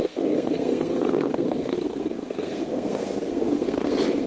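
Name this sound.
snowboard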